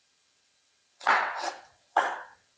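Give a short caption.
Kitchen knife cutting through peeled green cooking bananas and striking a wooden cutting board.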